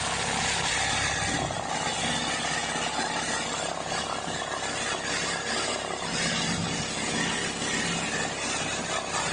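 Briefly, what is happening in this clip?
Electric sewing machine running at speed for free-motion embroidery, its needle stitching through hooped fabric.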